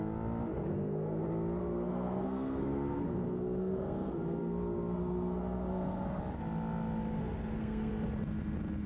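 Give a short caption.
Ducati 1299 Panigale's Superquadro V-twin engine running under the rider while riding, with steady wind rush. The engine's pitch holds steady.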